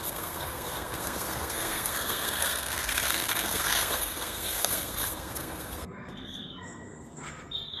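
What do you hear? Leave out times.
Rustling and scraping of soil and onion leaves as onions are pulled up by hand.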